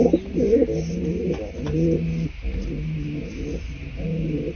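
Domestic pigeons cooing at a straw-lined basket nest: a steady run of low, repeated coos with short breaks between phrases.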